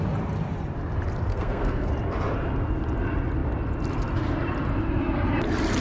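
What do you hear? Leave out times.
Wind buffeting the microphone over water washing against a boat's hull.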